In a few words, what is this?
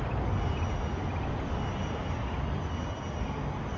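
ambient noise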